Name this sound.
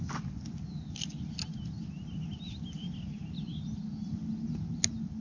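outdoor ambience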